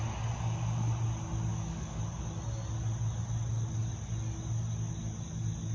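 Insects, crickets, chirping in a steady high-pitched chorus over a low steady rumble.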